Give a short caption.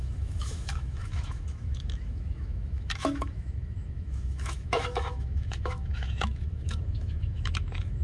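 Small plastic bottles clicking and crackling as they are handled, with scattered ticks and crinkles.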